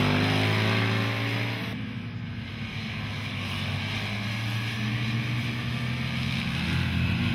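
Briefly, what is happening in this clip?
Aprilia Tuono 1000 R Factory's V-twin engine running hard on a race track.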